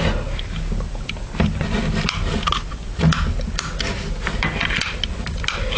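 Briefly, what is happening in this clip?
Handling noise: a dozen or so irregular sharp clicks and light knocks with soft rustling, as the hair dryer's mains plug is turned over in the fingers close to the camera. The dryer itself is not running.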